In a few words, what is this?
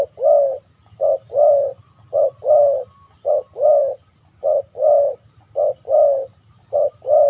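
dove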